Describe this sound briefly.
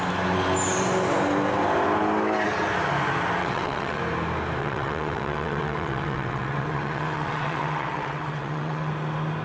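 Car engines revving and accelerating through the gears, pitch climbing and dropping again several times over steady road noise.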